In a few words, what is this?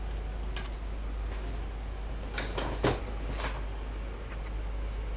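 room tone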